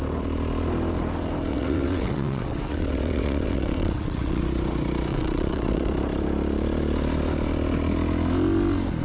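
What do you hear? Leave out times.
Honda CRF300RX single-cylinder four-stroke enduro engine riding off-road, its revs rising and falling again and again with the throttle.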